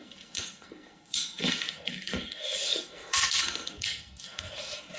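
Close-miked mouth sounds of eating by hand: wet chewing, lip smacks and finger licking in irregular bursts.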